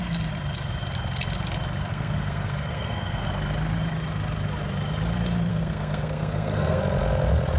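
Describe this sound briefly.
Off-road vehicle's engine running and revving up and down repeatedly, its pitch rising and falling over and over.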